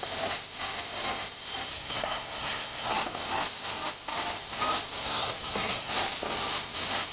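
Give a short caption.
Aerial fireworks bursting: a dense, continuous crackling from crackle shells.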